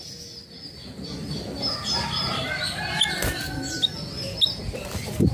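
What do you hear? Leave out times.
Male minivet (mantenan) calling.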